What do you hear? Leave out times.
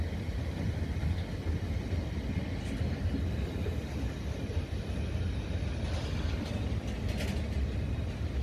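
A train running past at close range.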